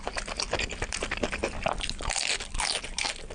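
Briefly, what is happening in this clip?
Crispy deep-fried samosas being bitten and chewed close to the microphone: a dense run of crackly crunches, played back at double speed.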